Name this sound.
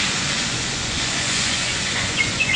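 ambient noise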